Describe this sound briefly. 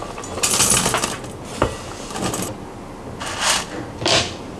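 Kitchen preparation sounds at a rice cooker's inner pot: a series of short pours of water and other liquid over rice and corn kernels, with knocks and scrapes of utensils in between.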